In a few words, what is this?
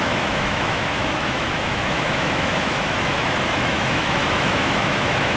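wind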